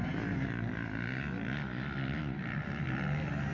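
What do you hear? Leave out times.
Several motocross dirt bikes racing around the track at once, their engines revving up and down so the pitches rise and fall and overlap.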